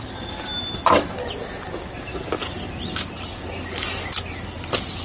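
Hand pruners snipping through SunPatiens stems: one sharp snip about a second in, then a few fainter clicks.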